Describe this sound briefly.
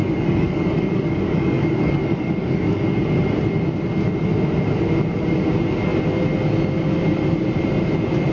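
Cabin noise inside a Boeing 777-300ER descending to land, with its GE90-115B turbofan running steadily under a constant high whine.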